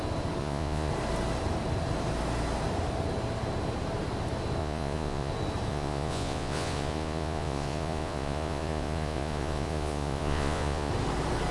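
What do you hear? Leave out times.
Underground car park ambience: a steady low rumble of engines and traffic echoing in the concrete basement, with a faint constant hum.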